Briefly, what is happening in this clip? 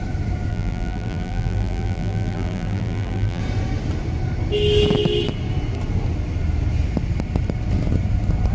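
Idling Isuzu diesel engine of a garbage compactor truck.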